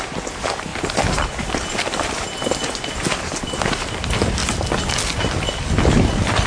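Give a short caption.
Footsteps of people walking over dry forest ground and grass, an irregular run of crunching steps.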